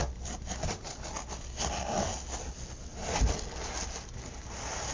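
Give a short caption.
Rustling and small handling noises.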